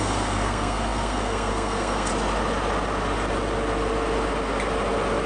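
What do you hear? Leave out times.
Great Western Railway HST (InterCity 125) with Class 43 power car 43016 running into the station: steady diesel engine noise and wheel rumble.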